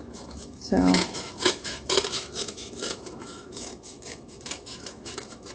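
Scissors snipping through thin brown cardboard in a run of quick cuts, about two or three a second.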